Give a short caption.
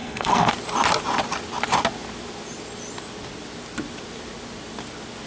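Handling noise: a quick run of clicks, knocks and rustles as the camera is picked up, moved and set down on a table among plastic cups.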